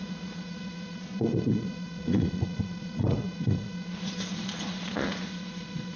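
Soft knocks and clunks of steel lathe-chuck parts being handled as the back cover is seated on a three-jaw chuck body. There are about half a dozen, between one and five seconds in, over a steady low hum.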